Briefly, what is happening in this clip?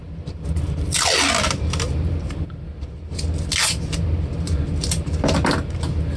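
Green painter's masking tape being pulled off its roll and handled.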